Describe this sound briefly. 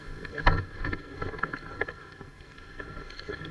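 Rustling and handling noise on a body-worn camera, with a few sharp clicks.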